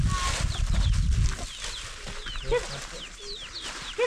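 Chickens clucking, with many short high chirps throughout and two louder clucks, one near three seconds in and one near the end. A low rumble fills the first second and a half.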